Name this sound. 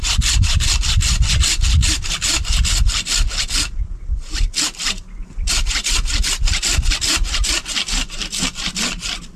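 hand saw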